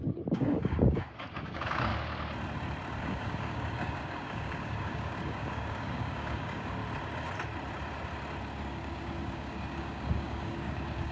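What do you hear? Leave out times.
John Deere 2630 tractor's gasoline engine starting.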